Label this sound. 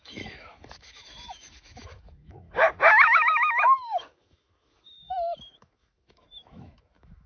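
dog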